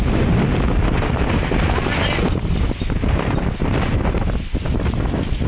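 Wind buffeting the microphone: a loud, uneven low rumble throughout, with a brief faint voice about one and a half seconds in.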